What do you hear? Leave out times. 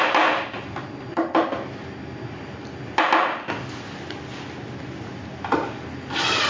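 Cordless impact driver driving screws into a wooden roof frame.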